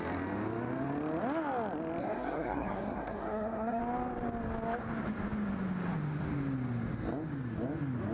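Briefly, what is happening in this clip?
Several motorcycle engines running together on the move, their revs climbing and falling through the gears.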